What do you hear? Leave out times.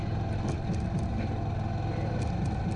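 ATV engine running steadily while riding along a sandy dirt trail, a constant high whine over the engine note, with scattered small clicks.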